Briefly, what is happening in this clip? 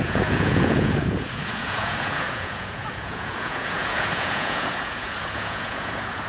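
Wind buffeting the microphone over a steady rush of lake water and a faint low hum.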